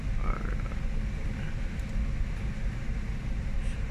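Steady low rumble and hum of shipboard machinery on a vessel underway, with no clear rhythm or change.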